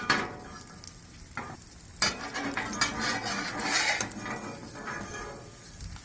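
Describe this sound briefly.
Metal spatulas scraping and tapping across a steel flat-top griddle as an omelet is folded and pushed into shape, over a steady sizzle of egg frying on the hot plate.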